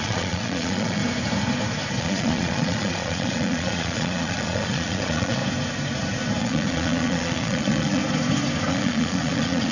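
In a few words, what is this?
toilet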